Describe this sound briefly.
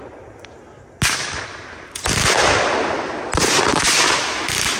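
Consumer 1.4G aerial fireworks firing a rapid string of shots.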